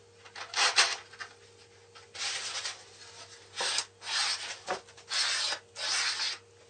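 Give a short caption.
Laminate and MDF boards and an aluminium rail being handled and slid against each other on a workbench.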